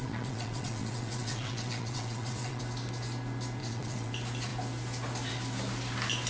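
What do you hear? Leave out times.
Steady low hum of room tone.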